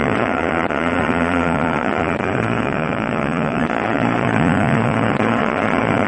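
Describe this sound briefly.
Motorcycle engine running under way, its low note shifting a little in pitch, over a steady hiss of wind and road noise.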